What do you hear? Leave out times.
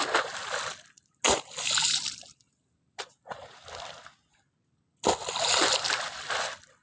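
Spade digging in wet mud.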